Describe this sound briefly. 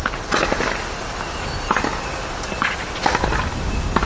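Tennis balls struck by rackets and bouncing on a hard court during rallies.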